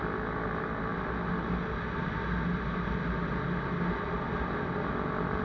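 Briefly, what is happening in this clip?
Dirt bike engine running and revving up and down, its pitch rising and falling again and again over a steady noise.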